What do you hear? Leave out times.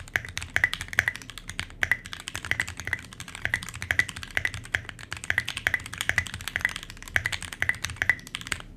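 Typing on a custom 60% mechanical keyboard with lubed and filmed Banana Split linear switches on a brass plate.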